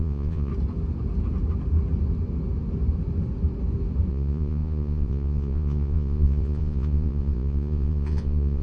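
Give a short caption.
Steady low rumble of an Airbus A321-231's IAE V2500 engines and rushing air, heard inside the cabin, with a steady hum above it and a few faint clicks.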